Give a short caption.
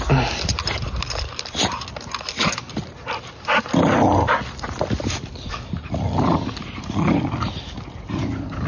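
A dog making short vocal sounds again and again, about eight in all.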